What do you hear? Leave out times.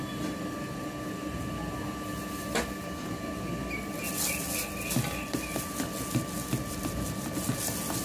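Plastic spatula stirring and scraping thick semolina halwa in a plastic bowl.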